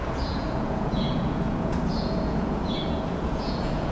Offenbach am Main, Germany - Busy morning
Hessen, Deutschland, April 2013